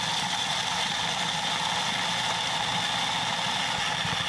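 Small electric food chopper running steadily at full speed, its blade grinding dry roasted peanuts into crumbs.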